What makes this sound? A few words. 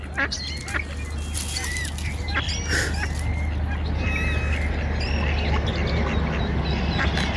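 ducks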